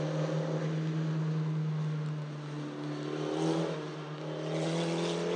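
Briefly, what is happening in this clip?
Open-cockpit sports prototype race car's engine running on a wet track.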